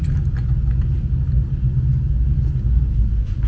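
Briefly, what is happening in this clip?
Small metal clinks and taps of a cylinder, piston ring compressor and tools as the cylinder is worked down over the piston of a Honda CRF80 engine.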